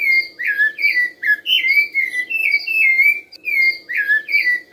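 Rufous-bellied thrush (sabiá-laranjeira) singing: a continuous run of short, clear whistled phrases, mostly falling in pitch, two or three a second.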